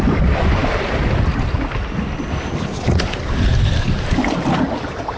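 Wind buffeting the microphone over sea and boat noise, with fabric rubbing close to the microphone. A sharp knock comes about three seconds in.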